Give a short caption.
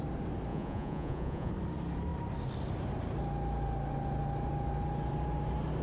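Go-kart engine heard from onboard at racing speed.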